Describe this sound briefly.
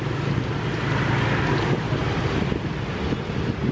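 Steady hiss and low rumble of a roadside frying stall: oil sizzling around fish balls in a pot, under street traffic and wind buffeting the microphone.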